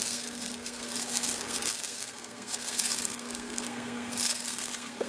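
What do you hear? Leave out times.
Plastic cling film crinkling and rustling in irregular bursts as hands handle it, over a steady low hum.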